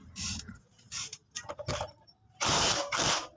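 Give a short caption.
Ratchet wrench clicking in about six short strokes as it runs down the centre nut holding the magneto flywheel on a Honda TMX 155 engine.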